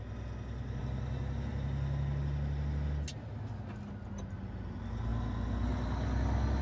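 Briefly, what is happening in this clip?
Kenworth W900A truck's diesel engine heard from inside the cab, pulling up through the gears.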